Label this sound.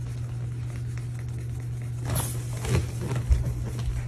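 rubbing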